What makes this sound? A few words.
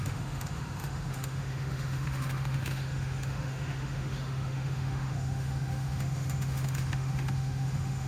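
plastic packaging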